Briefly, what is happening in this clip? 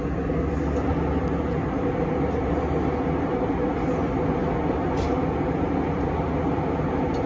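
Steady cabin noise of an Airbus A321 in cruise, heard inside the cabin: a constant low drone of jet engines and air rushing past the fuselage.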